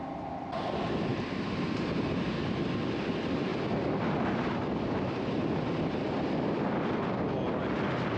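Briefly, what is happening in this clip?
A commercial air-conditioning system running with a steady mechanical hum.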